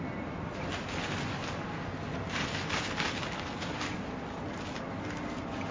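Soft rustling and light scratchy clicks from kittens shifting and pawing on a cloth-covered bench, in short bunches that are loudest about two and a half seconds in, over a steady low room hum.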